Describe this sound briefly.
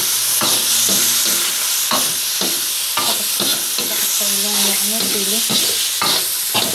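Tofu strips, pork and leeks sizzling in a hot wok while a metal spatula stirs and scrapes them, clacking against the pan again and again.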